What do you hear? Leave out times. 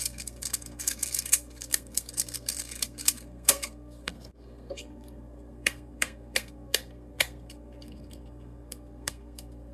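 Plastic fidget toys handled close to the microphone.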